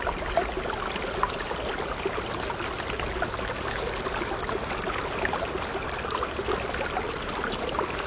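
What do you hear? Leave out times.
A small creek cascading over rocks, its water splashing steadily and evenly.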